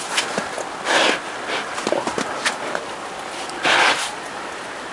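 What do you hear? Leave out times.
Brown bear sniffing and snorting with its nose in the snow.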